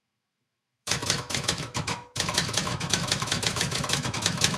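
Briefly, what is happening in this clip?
Brother Charger 11 manual portable typewriter being typed on: fast runs of keystrokes with typebars striking the platen, broken by short pauses.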